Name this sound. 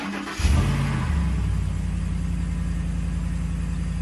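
truck engine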